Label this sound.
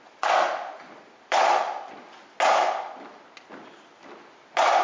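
bell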